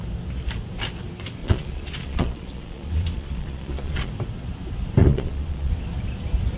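Scattered clicks and knocks of someone walking up to and handling a car, with jangling keys and a door being worked, and a loud low thump about four and a half seconds in.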